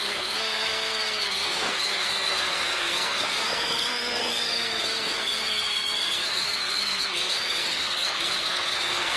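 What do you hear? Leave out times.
Quadcopter electric motors and propellers whining, heard through the FPV video downlink, with several pitches wavering together as the throttle changes.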